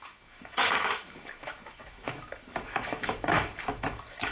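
Small airless-sprayer parts clattering and knocking against each other and the plastic bucket as they are scrubbed by hand in water. There is a sharp knock about half a second in, then a run of lighter clicks.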